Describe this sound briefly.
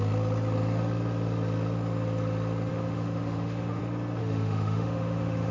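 John Deere sub-compact tractor's three-cylinder diesel engine running steadily under load as it drives a front loader-mounted land leveler through loose dirt.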